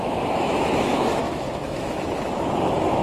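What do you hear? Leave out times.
Ocean surf washing in around the legs.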